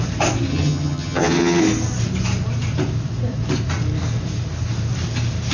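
Classroom room noise: a steady low hum with scattered small knocks and shuffles, and one brief louder sound about one and a half seconds in.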